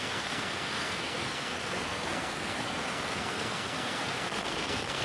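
Steady outdoor street ambience: an even, hiss-like noise of open-air traffic and air. It rises slightly near the end, with a single sharp knock about four and a half seconds in.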